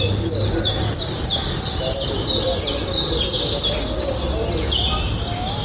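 A bird calling in a fast, even series of short downward-sweeping high chirps, about three a second, over a low steady background murmur.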